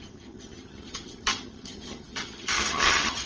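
A knife trimming cartilage from a coyote hide's ear: a few short soft clicks and scrapes, then a longer rustle of a plastic sack about two and a half seconds in as the trimmed cartilage goes into it, over a steady low hum.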